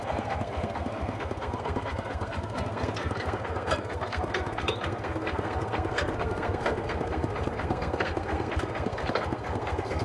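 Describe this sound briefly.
Kubota walking tractor's single-cylinder diesel engine running steadily, with an even, rapid chugging pulse.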